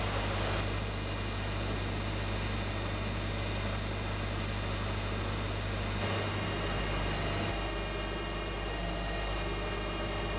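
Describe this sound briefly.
Ural-4320 truck's diesel engine running steadily while it powers the knuckle-boom crane.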